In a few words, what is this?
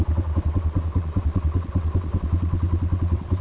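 motorcycle engine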